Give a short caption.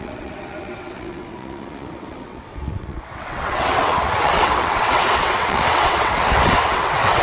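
A double-deck suburban electric train passing close by, its motors making a whine that falls slowly in pitch.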